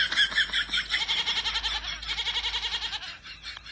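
A kid goat bleating one long, wavering call that stops about three-quarters of the way through.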